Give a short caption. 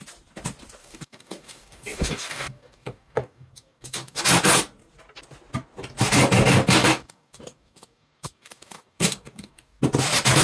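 Intermittent knocks, thunks and scraping from wardrobe parts and drawers being handled and fitted into an IKEA PAX cabinet, in short irregular bursts with pauses between.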